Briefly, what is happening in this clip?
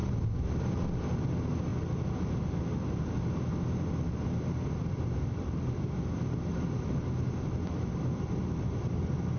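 Cabin drone of a Bombardier Dash 8 Q400's turboprop engines and propellers on landing approach with the gear down: a steady, loud, deep rumble with a constant propeller hum that doesn't change.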